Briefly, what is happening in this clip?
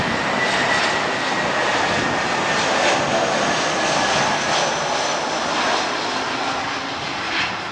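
Airbus A319's CFM56 turbofan engines on final approach, passing close by: a steady jet rumble with a high whine that slowly falls in pitch.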